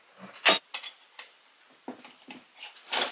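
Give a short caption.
Chainsaw parts handled during assembly, as the guide bar and chain are fitted to the saw body: irregular metallic clinks, clicks and rattles.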